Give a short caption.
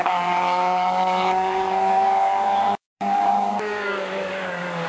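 Rally car engines at full throttle, revving up through the gears as each car passes. The pitch climbs steadily and drops sharply at each gear change or lift for a corner. The sound breaks off abruptly a few times where one car gives way to the next.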